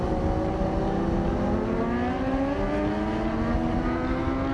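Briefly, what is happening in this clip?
KTM 390 Duke's single-cylinder engine under hard acceleration.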